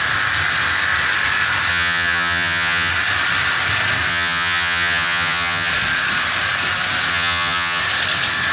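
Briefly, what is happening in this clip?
Märklin H0 model freight train, pulled by a diesel locomotive, running steadily around a loop of metal three-rail track: an even whirr from the motor with a low rumble of wheels on the rails.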